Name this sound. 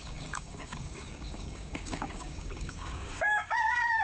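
rooster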